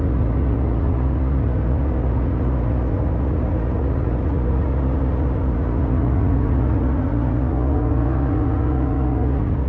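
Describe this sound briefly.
2021 Polaris RZR Turbo S Velocity's turbocharged twin-cylinder engine running at a steady pitch while driving over sand dunes, heard from inside the cab.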